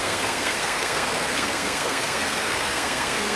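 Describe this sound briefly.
Steady rushing of running water, an even hiss that does not change.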